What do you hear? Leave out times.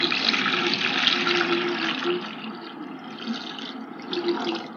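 Water poured from a plastic tub into a bowl, splashing over a small submersible pump.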